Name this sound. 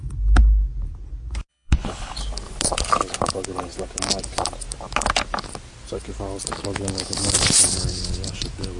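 earphone microphone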